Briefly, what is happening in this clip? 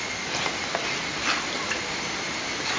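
Scattered short clicks and scrapes of a utensil working spice paste off a clay plate into a clay pot, over a steady high-pitched whine.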